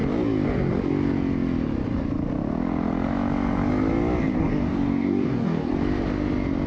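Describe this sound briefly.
Yamaha YZ450FX dirt bike's 450cc single-cylinder four-stroke engine being ridden off-road, its pitch rising and falling repeatedly with the throttle.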